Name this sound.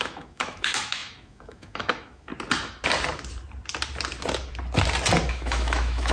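plastic packaging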